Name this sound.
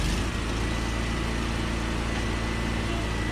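lawn mower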